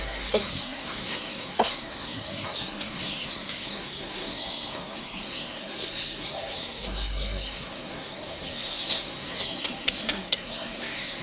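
Many small birds chirping continuously, with a few sharp clicks, several in quick succession near the end.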